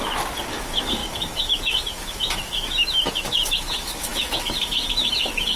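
A brooder full of young pullet chicks, about fifty of them, peeping constantly, with many short, high cheeps overlapping.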